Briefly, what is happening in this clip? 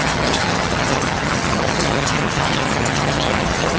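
Steady rain falling, with many single drops ticking through the even hiss.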